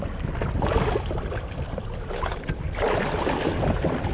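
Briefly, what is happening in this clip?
Seawater rushing and splashing along the side of a moving boat as a striped marlin is held by the bill and towed alongside to push water through its gills, over a steady low rumble.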